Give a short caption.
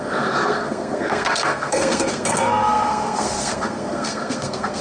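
Workbench handling noise: a run of irregular light clicks and small knocks as metal tweezers and soldering tools are picked up and put down on the bench.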